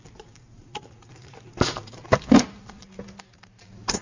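A few short, sharp clicks and rustles about two seconds in, from trading cards and their plastic holders being handled on a desk.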